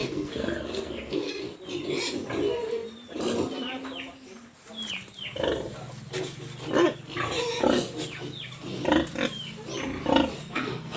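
Pigs grunting and squealing in a rapid, overlapping run of short calls. A steady low hum comes in about halfway through.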